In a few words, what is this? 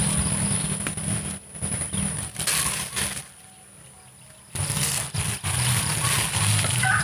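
rooster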